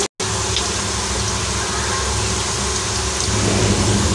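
Potato strips frying in hot oil in a pan: a steady sizzling hiss with faint crackles. The sound cuts out for a moment just after the start.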